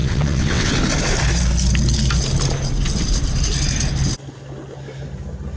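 A game-fishing boat's engines humming steadily under a loud rush of wind and water while a fish is brought aboard. About three and a half seconds in, the sound drops abruptly to a quieter engine drone.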